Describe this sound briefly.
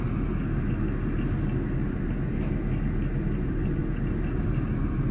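Steady low rumble of the coastal ship MS Lofoten's engines and machinery, heard inside a small cabin.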